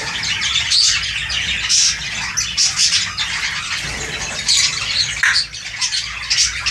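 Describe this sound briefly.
A flock of small parrots, lovebirds and budgerigars, chattering, chirping and squawking continuously, with wing flaps and a few knocks.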